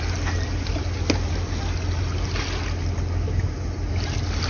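Steady low drone of a boat under way, with a hiss of water along the hull and a short click about a second in.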